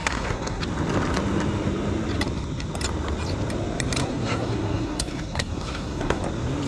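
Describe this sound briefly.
Scattered sharp knocks and clicks with rustling, from a climber handling coconut bunches, rope and fronds at the top of a coconut palm.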